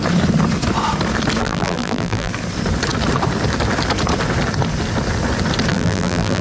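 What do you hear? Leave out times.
Steel hardtail mountain bike (Nordest Bardino) riding down steep loose scree with the brakes held on: tyres crunching over rock and the bike rattling, with frequent sharp clicks and knocks, over steady wind noise on the microphone.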